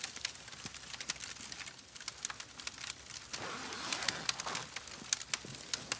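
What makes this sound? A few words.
tent fabric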